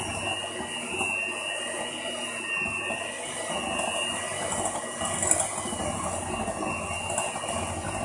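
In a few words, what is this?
hand mixer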